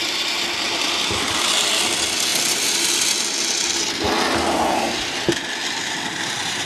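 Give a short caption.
Bachmann HO scale DeWitt Clinton model train running around a loop of track: the small electric motor in the tender whirring and the wheels rolling on the rails, swelling and fading as it circles.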